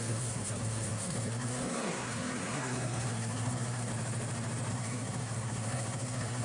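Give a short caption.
1969 Chevrolet Chevelle SS's V8 driving past under power, its pitch rising and falling; after a cut, the same V8 idles steadily.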